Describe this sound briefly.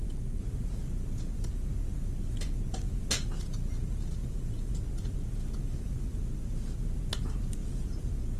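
Hand tool working the motorcycle's rear axle nut.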